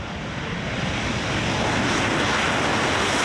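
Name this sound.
jet airliner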